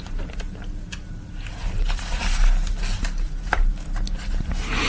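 Pages of a paperback book being flipped and turned by hand: faint soft paper rustling with small crisp flicks, picked up close.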